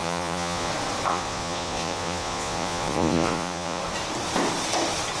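A steady hiss, like food frying, with a few soft knocks as green long beans are cut with a knife into a stainless steel bowl.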